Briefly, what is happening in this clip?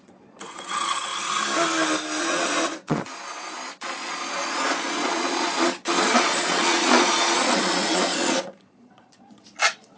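Makita cordless drill boring into a clamped hardwood block, running in three long bursts with pauses between. The motor whine wavers in pitch in the first run and holds steady in the last.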